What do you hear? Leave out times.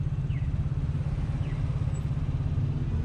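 Italika DT 125 motorcycle's single-cylinder four-stroke engine running steadily while riding.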